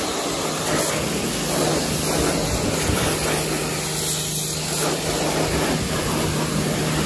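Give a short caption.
Pressure washer blasting water and foam over a bare motorcycle frame and wheel onto concrete.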